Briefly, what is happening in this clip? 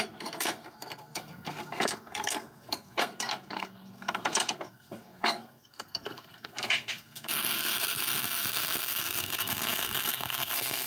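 Angle grinder cutting through steel square tube.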